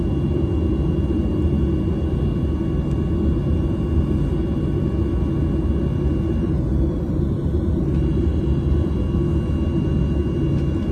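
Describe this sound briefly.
Airliner cabin noise: a steady low rumble of engines and air.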